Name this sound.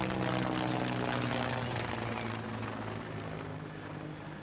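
aircraft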